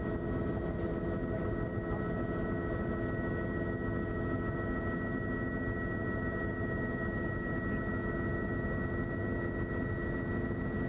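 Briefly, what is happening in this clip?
Helicopter engine, rotor and gearbox noise heard from inside the cabin in flight.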